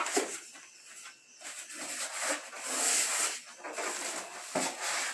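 Rustling and scraping of packing material, plastic wrap and styrofoam, as it is pulled off a new washing machine. The sound is irregular and loudest about halfway through.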